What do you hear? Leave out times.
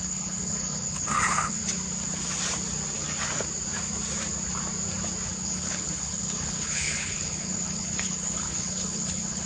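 Steady high-pitched chorus of insects with a low steady hum beneath it.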